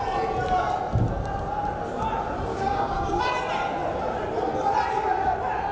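Indistinct voices calling out, echoing in a large sports hall, with a dull thump about half a second in.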